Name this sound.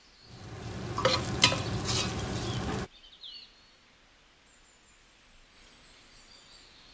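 frying food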